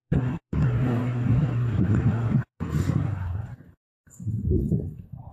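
Low rumbling vehicle noise at slow speed, cut by several brief dropouts to total silence. It dies away around three and a half seconds in and comes back more unevenly, with a few sharp jolts.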